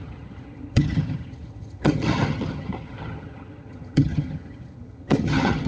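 Magnus "True Legend" 500-gram consumer fireworks cake firing four sharp shots, one every one to two seconds, each followed by a crackling hiss that fades within about half a second.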